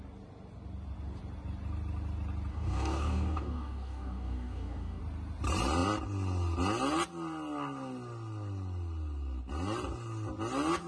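Volkswagen Golf 7 R's turbocharged four-cylinder idling through an ARMYTRIX valved exhaust, then revved: one light blip, then two pairs of sharp revs that climb quickly and fall back to idle.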